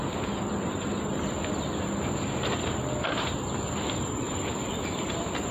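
Forest insects keeping up a steady high-pitched drone, with a few faint chirps and a single sharp knock about two and a half seconds in.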